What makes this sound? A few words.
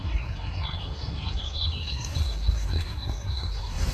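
birds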